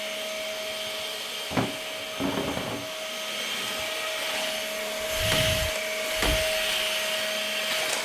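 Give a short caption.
lubluelu 008 cordless stick vacuum running with a steady whine while its floor head is pushed back and forth over a hard wood-look floor. A few sharp clicks and knocks come through now and then.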